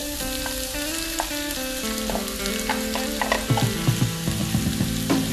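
Diced potatoes and onion rings sizzling in a nonstick frying pan while a wooden spatula stirs them, with scattered light knocks and scrapes of the spatula. In the second half browned minced meat is tipped into the pan.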